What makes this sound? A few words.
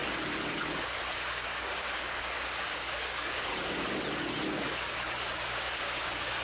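stream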